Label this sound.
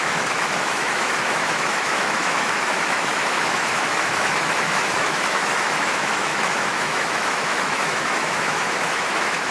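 audience applause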